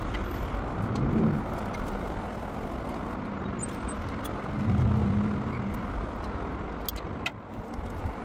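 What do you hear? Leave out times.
Steady outdoor rumble of wind and road traffic. A few small clicks come through as plastic MC4 solar-cable connectors are snapped together.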